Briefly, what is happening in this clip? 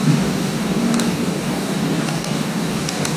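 Eastern gray squirrel eating, with sparse, irregular faint clicks of its nibbling over a steady background hiss.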